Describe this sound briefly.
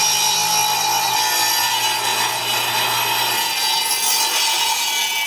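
Table saw with a super-fine plywood blade running and ripping a white laminated bench top lengthwise, a steady loud whine with a cutting rasp.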